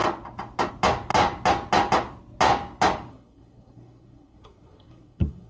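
A quick run of about a dozen sharp knocks and crackles as kitchen items and food packaging are handled, spread over about three seconds, then two more near the end.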